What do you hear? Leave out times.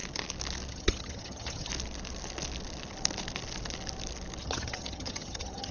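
Falling snow ticking on dry leaves and the forest floor: a dense, irregular patter of small ticks over a faint low rumble.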